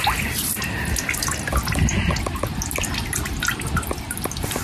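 Hose water running into a galvanized metal stock tank: a faint trickle with many small scattered drips and splashes.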